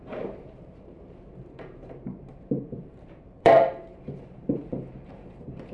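Bread dough being shaped by hand on a floured wooden board: irregular soft thuds and knocks, with one sharper, much louder knock with a short ring about three and a half seconds in.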